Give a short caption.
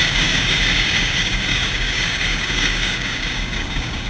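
Yamaha YZF-R6 inline-four motorcycle riding at speed, the engine running under steady wind noise.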